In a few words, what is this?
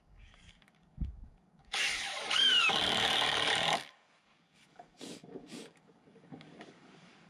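impact driver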